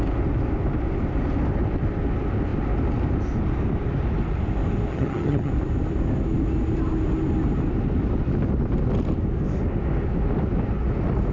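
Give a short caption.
Steady wind rumble buffeting the microphone of a camera on a road bike riding downhill at speed.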